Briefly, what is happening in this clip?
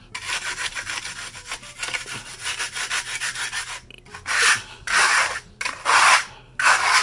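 An old trowel scraping across a freshly patched concrete floor to knock down high spots.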